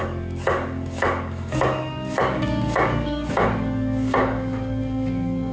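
Kitchen knife slicing an onion against a wooden cutting board: eight sharp chops about two a second, stopping about four seconds in.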